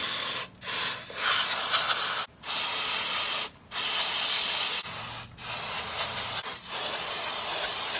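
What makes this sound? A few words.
spray can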